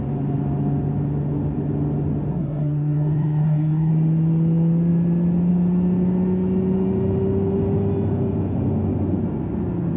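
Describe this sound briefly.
Lotus Emira's supercharged V6 engine pulling the car along in sport mode. Its revs climb slowly and fall back several times, as with gear changes.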